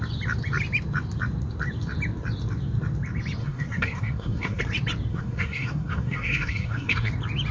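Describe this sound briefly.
Indian Runner ducklings peeping.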